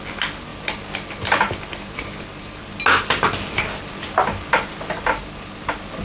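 Hands working the wire cage and cork on the neck of a sparkling wine bottle before it is opened: scattered small clicks, crinkles and scrapes, coming thicker in the second half.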